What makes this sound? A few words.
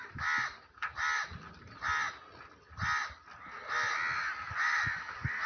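crow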